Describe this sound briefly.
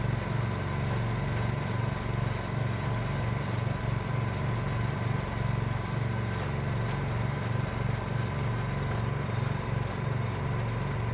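Engine of a homemade hydraulic water-well drilling rig running steadily at a constant speed while the rig drills, with a thin steady whine over the low drone.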